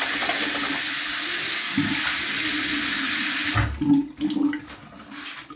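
Water running from a bathroom tap into a sink, a steady hiss that is shut off abruptly about three and a half seconds in, followed by a few quieter knocks.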